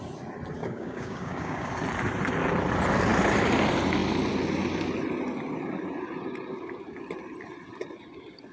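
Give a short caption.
A vehicle passes by.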